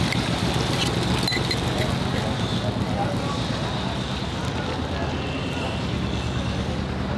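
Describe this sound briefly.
Beaten egg sizzling as it is poured into a hot pan on a gas burner, over a steady hum of street traffic with voices in the background.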